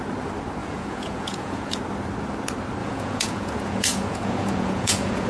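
Plastic back cover of a Ninetology Vox Class feature phone being pressed onto the phone over the battery: a series of small sharp clicks as its clips snap into place, the loudest three about three and a half, four and five seconds in. A steady low hum runs underneath.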